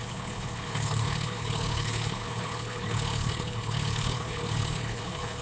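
John Deere 5050D tractor's three-cylinder diesel engine revving in repeated surges as it strains to drag a loaded dirt trolley stuck in mud. A steady thin whine runs under it and stops near the end.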